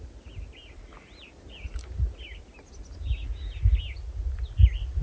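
A songbird singing a quick run of short chirping notes, over a low rumbling noise that grows much louder near the end.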